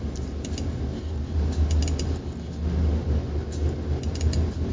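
Computer mouse clicking in quick pairs and small groups, the double-clicks of opening folders in a file dialog, over a steady low hum.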